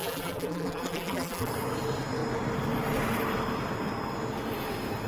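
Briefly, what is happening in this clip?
Brushed electric motor and gearbox of a Traxxas TRX-4 Sport RC crawler whining steadily as it crawls slowly over rocky ground.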